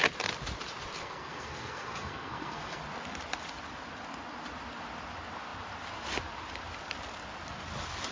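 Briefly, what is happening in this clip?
Hands digging through dry leaf litter and soil: scattered rustling and scraping over a steady low hiss.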